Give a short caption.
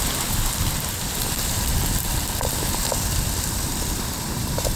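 Diced onions sizzling steadily in a frying pan on a camping stove, with scattered sharp clicks of a knife slicing cherry tomatoes on a plastic plate.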